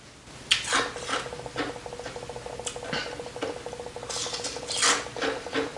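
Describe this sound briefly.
Ice being crunched and chewed in the mouth, with a spoon clinking against a bowl between bites: many short, irregular crunches.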